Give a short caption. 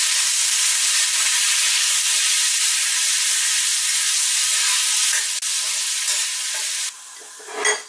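Hot stainless steel skillet sizzling loudly just after deglazing liquid hits the butter.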